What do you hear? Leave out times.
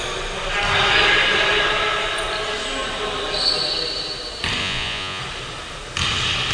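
Basketball bouncing on a hardwood court during a game.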